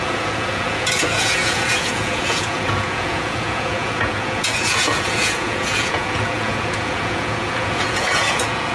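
A metal wire skimmer scraping and clinking against a pot as cooked black beans are scooped up and dropped into a pan of rice, in three spells with a few sharp clicks. A steady hum runs underneath.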